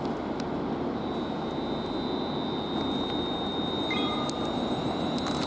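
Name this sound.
electric train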